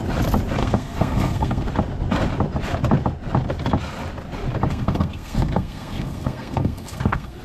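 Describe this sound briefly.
A kayak hull being dragged by its bow handle over grass and dry weeds: a continuous scraping rumble with many small crackles and knocks as stalks break and the hull bumps along.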